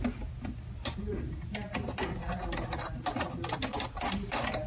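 Wrench working the bolts under a barber chair's seat: a run of irregular clicks that grows busier about two seconds in.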